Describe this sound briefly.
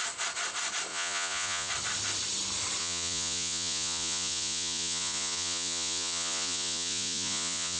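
Southworth horizontal duplex steam pump model running, its exhaust giving rapid, even chuffs over a steady hiss; it sounds like a locomotive.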